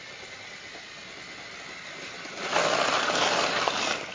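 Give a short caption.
Battery-powered Trackmaster toy train motors whirring as the trains run over plastic track, with many scattered clicks and rattles.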